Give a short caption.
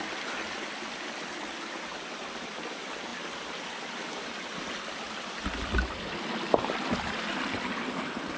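Shallow rocky stream running steadily over stones.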